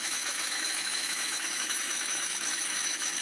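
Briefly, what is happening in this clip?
Ricco 1000-watt mixer grinder running at full speed, grinding hard dried turmeric root to powder in its stainless steel jar: a loud, steady whir and grinding.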